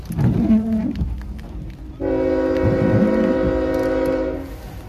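Diesel locomotive air horn sounding one long blast of about two and a half seconds, a steady chord of several notes that starts and stops sharply. A shorter wavering pitched sound comes about half a second in.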